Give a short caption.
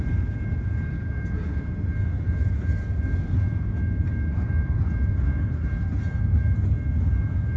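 Double-stack intermodal freight train's well cars rolling slowly past, a steady low rumble of wheels on rail with clicks over the joints and crossing trackwork. Two steady high ringing tones run on above it, typical of the level-crossing bell ringing while the train occupies the crossing.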